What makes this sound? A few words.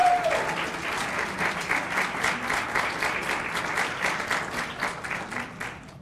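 audience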